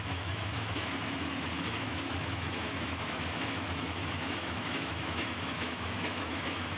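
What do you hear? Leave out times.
Many large frame drums played together in a fast, dense continuous roll, a loud steady rumble of overlapping beats.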